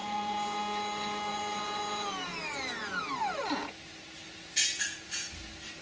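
NEMA 17 stepper motor driving the CNC machine's X axis: its whine climbs in pitch as it speeds up, holds steady for about two and a half seconds, then falls as it slows and stops about three and a half seconds in. After it stops, a faint steady hum and a few light clicks remain.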